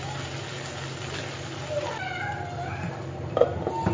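Spatula stirring chickpea curry in a non-stick pan with a faint frying sizzle, then a sharp click about three seconds in as a glass lid goes onto the pan. A cat meows in the background in the second half.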